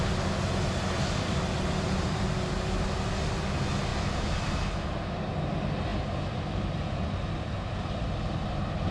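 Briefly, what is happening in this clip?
Claas Jaguar self-propelled forage harvester running under load while chopping corn and blowing silage into a tractor-drawn wagon: a steady engine drone over a loud rushing of chopped crop.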